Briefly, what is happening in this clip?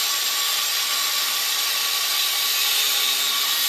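Angle grinder with a DeWalt cutoff wheel cutting through steel plate: a loud, steady, hissing screech.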